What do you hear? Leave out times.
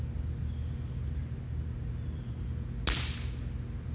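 A Daisy Powerline 880 air rifle shot hitting a smartphone.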